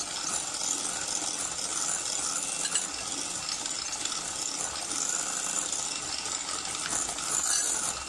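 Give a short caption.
Electric hand mixer running steadily, its beaters churning chocolate cake batter in a glass bowl.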